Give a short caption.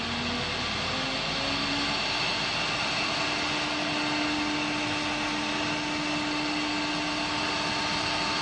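Three-head CNC wood router cutting and engraving a wooden board: the spindles run with a steady whine over the hiss of the bits cutting wood.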